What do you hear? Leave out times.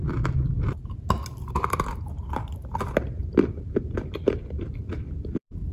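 Close-up biting and chewing of hard, crunchy chunks, with many sharp crunches one after another.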